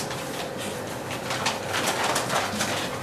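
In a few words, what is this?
paper bag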